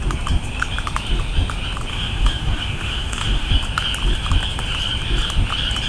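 A steady high shimmering trill of night insects, with dull low thumps about once a second and scattered faint clicks.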